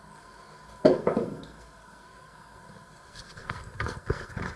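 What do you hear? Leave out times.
Hands handling food and utensils at a plate on a wooden table.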